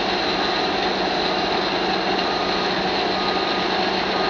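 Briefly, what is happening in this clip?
Tracked mobile impact crusher running steadily while crushing reinforced-concrete and ceramic demolition rubble: a loud, unbroken din of diesel engine and crushing.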